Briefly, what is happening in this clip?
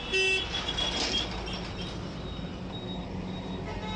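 Vehicle engines idling in stopped traffic.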